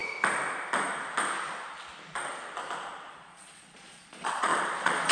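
Table tennis ball clicking: a few bounces about half a second apart, a pause, then a quick run of bat strikes and table bounces in a rally from about four seconds in.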